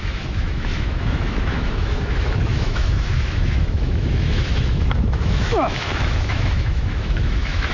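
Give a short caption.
Wind buffeting the microphone in a steady low rumble while skis scrape and hiss over hard, wind-crusted snow on a steep descent.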